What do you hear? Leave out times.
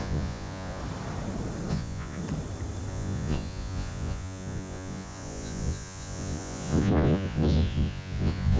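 Strong storm wind buffeting the microphone in repeated heavy gusts, over the wash of rough surf.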